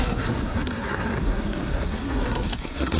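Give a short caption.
Mountain bike riding down a dirt trail, heard from an action camera on the bike or rider: steady wind rumble on the microphone, tyre noise on the dirt, and a few sharp knocks and rattles as the bike hits bumps.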